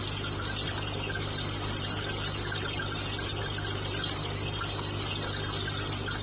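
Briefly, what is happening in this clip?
Aquarium filter and pump running steadily: a low electrical hum under a constant sound of running water.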